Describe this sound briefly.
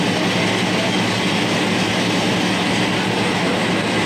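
Fire truck's engine running steadily, a loud continuous drone with a low hum that does not change.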